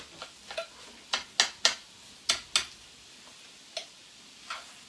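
Chopsticks clicking against a skillet while stirring cauliflower rice and egg: about a dozen irregular sharp taps, some in quick pairs, with long gaps between them.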